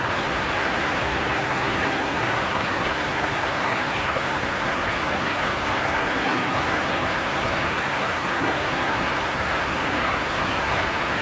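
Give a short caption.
Steady, even rush of flowing water, with no single events standing out.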